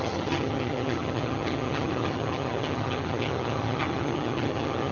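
Steady low hum with a faint hiss from an induction cooktop heating a covered stainless-steel steamer, broken by a few faint ticks.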